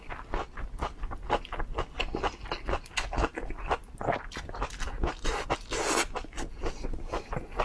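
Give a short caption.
Close-up biting and chewing of crisp baby corn: a fast, irregular run of crunches and wet mouth clicks.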